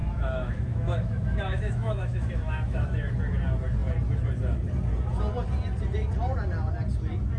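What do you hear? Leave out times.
Talking over a steady low rumble.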